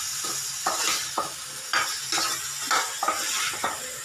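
Spatula stirring green beans and spice powders frying in oil in a kadai: a steady sizzle, with the spatula knocking against the pan about twice a second.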